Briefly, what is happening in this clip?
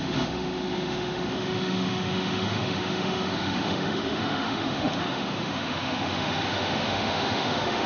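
Kubota crawler combine harvester's diesel engine running steadily as the machine drives along a dirt track, getting louder as it passes close by.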